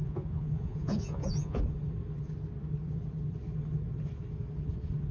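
Engine running at a steady idle with a low, even hum, and a sharp knock at the start followed by two more clunks about one and one and a half seconds in.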